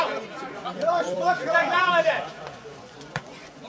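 Men shouting and calling out on a football pitch for the first couple of seconds, then quieter, with one sharp knock a little over three seconds in.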